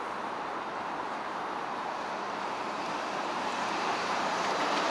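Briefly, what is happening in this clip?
City street traffic noise.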